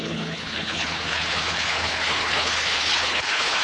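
A band's final chord ringing out, its bass note held until about three and a half seconds in, while applause rises soon after the start and carries on steadily.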